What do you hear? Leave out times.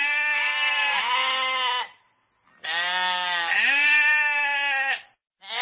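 Sheep bleating over and over.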